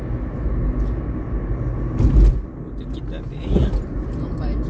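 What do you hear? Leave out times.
Steady low road and engine rumble heard from inside a moving car's cabin.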